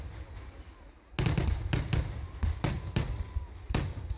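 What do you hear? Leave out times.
Vedikkettu firecracker barrage.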